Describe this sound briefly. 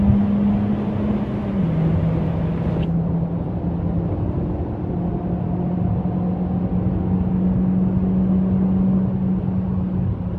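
Honda Civic FB7's engine and aftermarket exhaust, heard from inside the cabin while the car is driven at speed.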